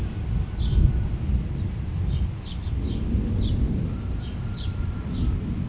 Tollos, Murcia, Spain - thunder and rain
Afternoon thunderstorm. the cars honk on their way uphill to warn hikers.
6 July 2019